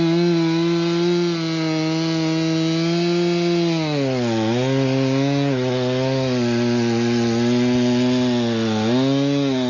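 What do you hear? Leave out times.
Stihl two-stroke chainsaw running at high revs while cutting lake ice.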